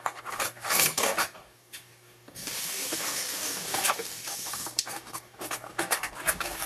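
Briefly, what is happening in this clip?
Kitchen utensils and dishes clattering, knocking and scraping in handling.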